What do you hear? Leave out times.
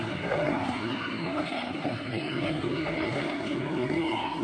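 Diesel engines of a backhoe loader and a tractor running steadily.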